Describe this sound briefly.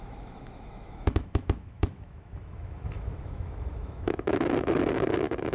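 Aerial firework shells of a starmine barrage bursting.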